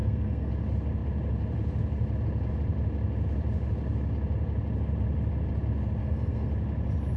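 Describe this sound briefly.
Cummins ISL9 straight-six diesel of a NABI 40-SFW transit bus idling steadily, heard from inside the bus.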